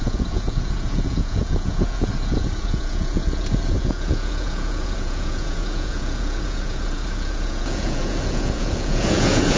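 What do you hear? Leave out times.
Car heater blower motor running loose in the hand over a low engine idle.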